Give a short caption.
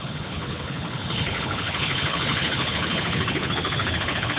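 Road traffic driving through a flooded street: motorcycle and auto-rickshaw engines with tyres hissing and splashing through standing water.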